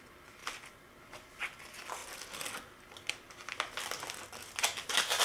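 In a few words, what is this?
paper packaging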